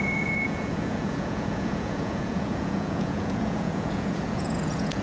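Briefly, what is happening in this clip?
Steady street and rail traffic rumble beside a Hong Kong Light Rail line.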